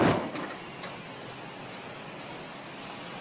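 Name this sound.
thump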